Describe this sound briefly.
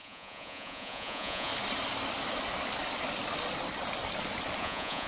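Water fountain with a ring of jets spraying into a round basin.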